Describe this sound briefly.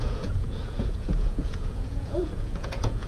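Uneven low rumble of wind and handling noise on a body-worn action camera's microphone.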